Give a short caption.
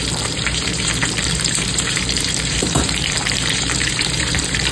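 Fried chicken sizzling in hot oil, a steady crackling hiss with scattered pops.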